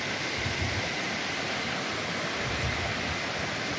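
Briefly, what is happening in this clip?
Small forest stream cascading over rocks: a steady rush of water.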